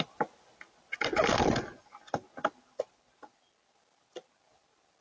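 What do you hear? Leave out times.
Birds pecking seed and stepping on a hard tabletop feeder.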